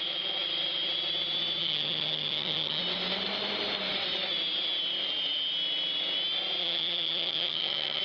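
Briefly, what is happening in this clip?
Quadcopter's four electric motors and propellers whining, heard from the camera on board.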